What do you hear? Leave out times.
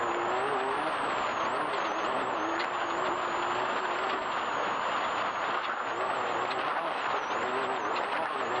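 Off-road race vehicle's engine running hard over a rough dirt trail, its pitch wavering up and down with the throttle, under a loud, dense wash of wind, tyre and chassis rattle noise with occasional sharp ticks.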